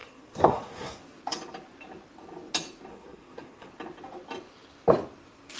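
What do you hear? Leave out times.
Flat steel bars and small metal parts clanking and being set down on a wooden workbench, a string of separate knocks and clinks.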